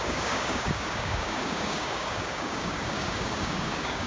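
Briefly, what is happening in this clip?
Surf washing and breaking around the base of sea cliffs, a steady wash of waves.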